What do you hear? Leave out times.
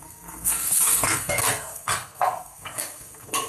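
Metal spatula scraping and clinking against the side of an aluminium cooking pot as a simmering fish-head curry is stirred.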